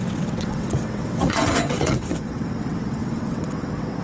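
Fishing rod cast with a spinning reel: a short rushing swish of the rod and line going out, in two quick bursts around the middle.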